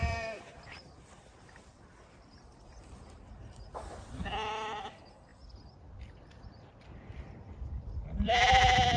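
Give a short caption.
Zwartbles sheep bleating.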